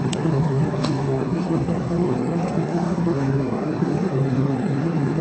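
Steady rushing of a fast, muddy river, with a few light clicks from casting and reeling with a baitcasting reel.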